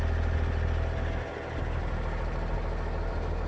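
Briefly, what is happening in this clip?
The Cummins N14 Plus inline-six diesel of a 1999 Peterbilt 378 idling steadily.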